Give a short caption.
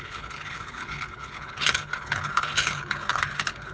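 Glass marbles rolling through a plastic marble-run track and circling in plastic funnel bowls: a continuous rolling whir with sharp clicks and clatter as the marbles knock together and against the plastic.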